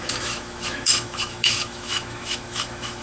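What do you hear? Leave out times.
Scattered light clicks and knocks of chopsticks and spinach against a ceramic suribachi as spinach is put into sesame paste and tossed.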